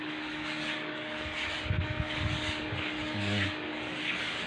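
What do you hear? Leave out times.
Hand-held fogging machine running, spraying disinfectant fogging solution as thick fog.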